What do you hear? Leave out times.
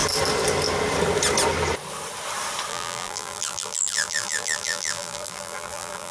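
Small songbirds chirping faintly: two quick runs of high, downward-sliding chirps and a few sharp single chip notes.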